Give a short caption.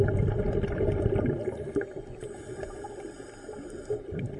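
Scuba diver's regulator breathing underwater.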